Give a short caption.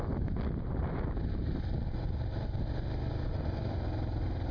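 Motorcycle engine running while riding along a road, its pitch drifting up and down with speed, over a steady rush of wind and road noise.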